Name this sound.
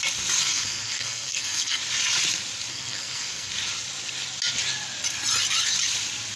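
frying food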